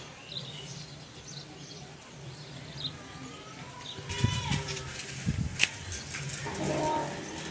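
Outdoor background sound with short faint high chirps in the first half. From about halfway it gets busier, with louder pitched calls and a sharp click about six seconds in.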